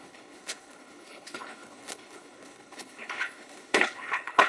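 Hard plastic clicks and knocks of LEGO lion models being handled and set down on a table. A few faint clicks come first, then several sharp knocks close together near the end.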